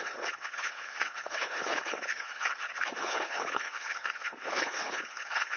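Running footsteps crunching on a gravel track: a continuous, uneven crunching with many short scrapes and irregular louder steps.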